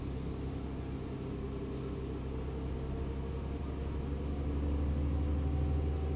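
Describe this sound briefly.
Diesel bus running under power: the 2005 New Flyer D40LF's Cummins ISL inline-six diesel with its Allison automatic transmission.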